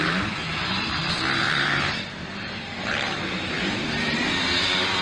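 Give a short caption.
250cc motocross bike engines revving hard, the pitch climbing and falling with throttle and gear changes.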